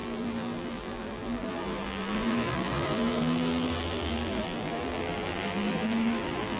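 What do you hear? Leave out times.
A car driving past close by.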